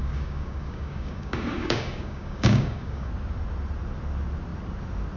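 A smartphone set down on a wooden tabletop: a brief handling scrape, then one sharp knock about two and a half seconds in.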